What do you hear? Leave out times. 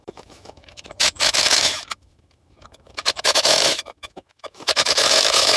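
Cordless power driver running in about six short bursts, spinning bolts out with a socket on a long extension, with scraping and handling of tools and parts in between.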